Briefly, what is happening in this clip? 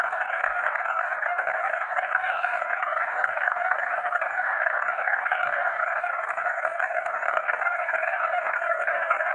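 Dense chorus of many frogs calling over one another without a break, with a steady high-pitched cricket trill above it.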